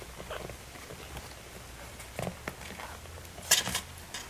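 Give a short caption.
A litter of young kittens scrambling in a blanket-lined cardboard box: irregular small scratches, taps and knocks as they crawl and climb over each other, over a low steady rumble.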